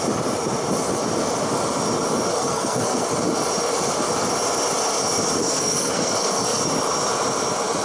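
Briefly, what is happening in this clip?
Boeing F/A-18F Super Hornet's twin General Electric F414 turbofan engines running at low power while taxiing, a steady jet rumble with a thin high whine that swells and fades.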